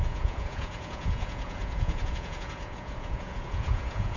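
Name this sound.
wind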